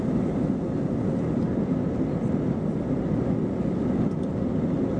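Jet airliner on its take-off roll, heard from inside the cabin: the engines at take-off power and the wheels rumbling on the runway make a loud, steady, low noise.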